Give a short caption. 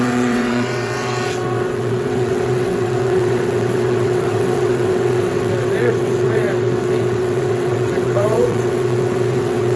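A Powermatic shaper's 5 hp motor running with a steady hum.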